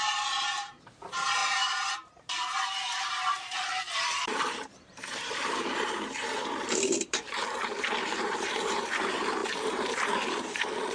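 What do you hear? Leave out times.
Cow being milked by hand into a steel pail.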